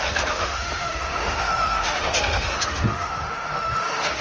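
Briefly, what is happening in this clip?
Radio-controlled car's motor whining at a nearly steady pitch as it spins its wheels and drifts in snow, with a few short ticks.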